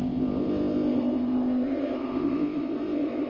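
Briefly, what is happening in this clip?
The V8 engine of a 1971 Ford XY Falcon GT replica rally car, heard from inside the cabin as it runs hard.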